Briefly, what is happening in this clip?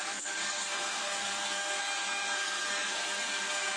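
OTT Tornado edge banding machine running, the motors of its trimming units spinning with a steady whine made of many pitches at once. A few faint ticks sound through it.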